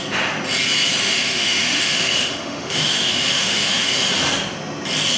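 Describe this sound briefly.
Small handheld powered conservation tool cleaning a corroded archaeological find.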